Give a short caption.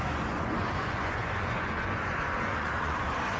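Jet engines of a twin-engine narrow-body airliner on final approach and touchdown: a steady rushing noise.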